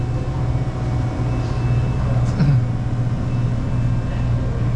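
Steady low electrical hum of refrigerated drink coolers, with two brief falling-pitch squeaks, one at the very start and one about two and a half seconds in.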